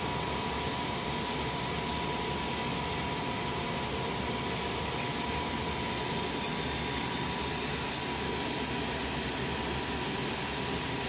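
Steady whine and rush of running aircraft machinery in the cockpit of a Challenger CL601 business jet, with a constant high tone over the noise.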